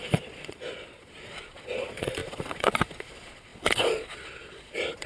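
A rock climber breathing hard and sniffing close to a body-worn camera mid-route, with two sharp knocks about two and a half and three and a half seconds in.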